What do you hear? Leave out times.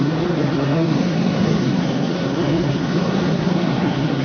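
Band sawmill running steadily under load, its engine humming while the blade is fed slowly through a hard, knotty pine log; the saw is struggling, cutting as if through nails.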